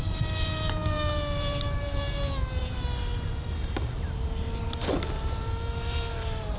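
Distant RC plane's motor and propeller buzzing, its pitch sliding slowly down, rising again about five seconds in and falling once more near the end. Wind rumbles on the microphone underneath.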